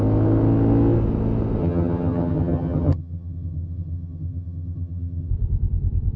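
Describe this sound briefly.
Honda XR125L's single-cylinder four-stroke engine running at a steady cruise, with road and wind noise.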